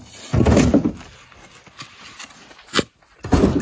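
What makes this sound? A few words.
firewood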